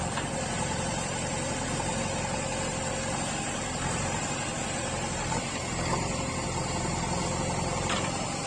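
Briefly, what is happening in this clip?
Heavy diesel machinery engine running at a steady speed, low and continuous, with small changes in its note now and then.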